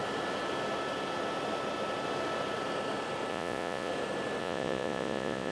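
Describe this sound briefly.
Helicopter engine and rotor heard from inside the cabin in flight: a steady rushing drone with a thin, steady high whine over it.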